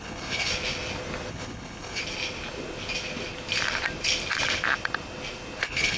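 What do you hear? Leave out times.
Bichon Frisé puppies playing with toys on a towel over a wooden floor.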